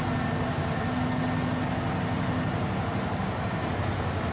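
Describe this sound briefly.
Heavy diesel engine running steadily.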